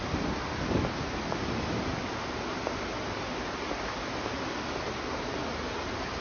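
Steady rushing hiss of a fountain jet spraying into the river.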